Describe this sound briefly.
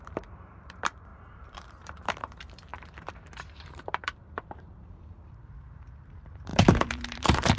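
Car tyre rolling over objects on asphalt and crushing them: scattered sharp cracks and pops as a plastic bottle gives way under the tread.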